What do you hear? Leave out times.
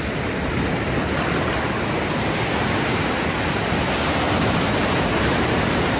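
Ocean surf: small waves breaking and washing up the sand, a steady rushing that swells and eases as each wave comes in.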